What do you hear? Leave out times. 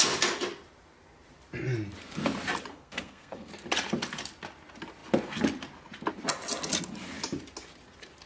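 Hands taking apart a small radio's plastic housing and circuit board: irregular plastic clicks, knocks and clatter.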